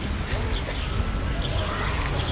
Vilnius, Lithuania, Bernardinai garden, kids
Evening at Bernardinai garden, near kids place
Vilniaus miesto savivaldybė, Vilniaus apskritis, Lietuva, 28 May 2021